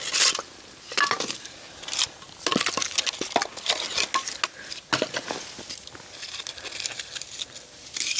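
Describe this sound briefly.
Split firewood and dry kindling being handled.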